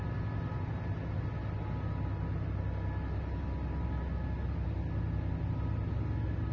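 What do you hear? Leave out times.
British Rail Class 66 diesel-electric locomotive and its train of container wagons rolling past at close range.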